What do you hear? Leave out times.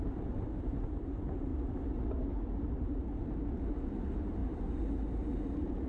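Steady rush of wind and tyre and drivetrain noise from a road bike racing at speed, a dense, unbroken hum with no clear events.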